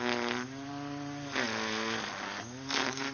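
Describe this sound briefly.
Small electric string trimmer running with a steady whine.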